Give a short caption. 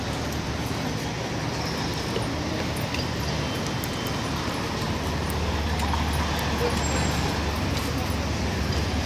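Busy city street.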